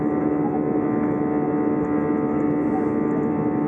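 Steady hum inside the cabin of an Airbus A321, its engines and cabin air running with several fixed tones and no rise or fall in pitch.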